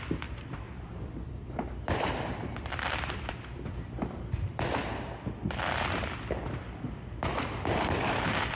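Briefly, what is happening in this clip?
Neighbourhood fireworks bursting.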